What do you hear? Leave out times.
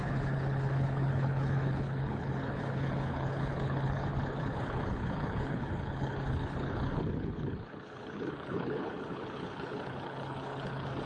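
MAN TGS 24.440 truck's 12.4-litre straight-six diesel idling steadily.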